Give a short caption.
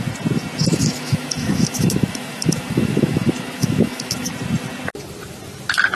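Pencil being twisted in a small plastic hand-held pencil sharpener.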